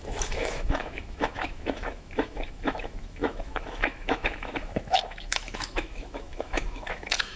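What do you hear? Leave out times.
Close-up eating: biting into and chewing a soft flatbread wrap stuffed with cabbage, enoki mushrooms and sausage, a steady run of irregular, crisp, wet crunches and smacks.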